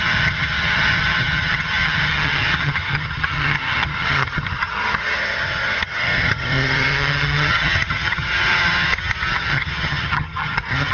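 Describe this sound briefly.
A 125cc two-stroke kart engine at racing speed, its pitch climbing as it accelerates, holding high along a straight.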